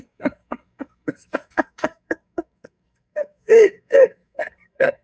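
A woman laughing behind her hand: a quick run of short, breathy laughs, about four a second. After a brief pause they break into louder laughs over the last two seconds.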